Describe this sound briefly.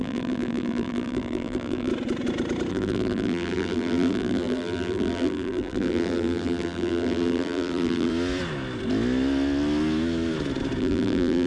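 2019 KTM 300 XC single-cylinder two-stroke engine running on a rough trail.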